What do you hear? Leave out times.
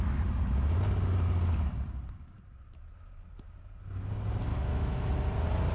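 Can-Am ATV engine running in neutral while the machine is stuck in muskeg.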